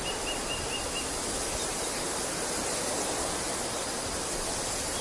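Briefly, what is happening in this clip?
Steady wind over an open field, with a low rumble of wind on the microphone.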